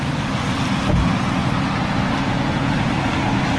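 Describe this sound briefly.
Steady street traffic noise.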